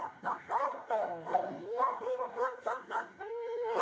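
Several kennel dogs barking and yelping over one another in quick, overlapping calls of different pitches, with one long held cry near the end.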